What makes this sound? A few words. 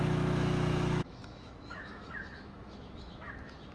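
birds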